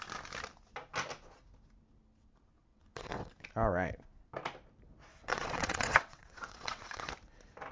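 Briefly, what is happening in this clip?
A Lightworker Oracle card deck being shuffled by hand.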